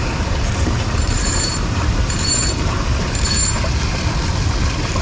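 Steady low outdoor rumble and hiss, with three short high-pitched chirps about a second apart.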